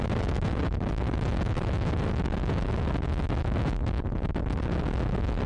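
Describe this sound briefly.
Wind buffeting the camera's microphone: a loud, steady low rumble that covers any sound from the match.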